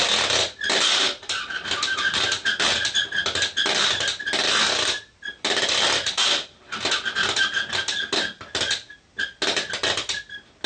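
Winding handle of a Gakken toy helicopter launcher being cranked to twist the rubber bands inside its post, the power for a Leonardo da Vinci helicopter model. Quick runs of scratchy clicking with a thin squeak through them, pausing briefly about halfway and again a couple of seconds before it stops.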